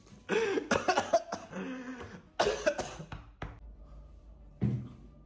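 A man coughing several times in short, loud bursts.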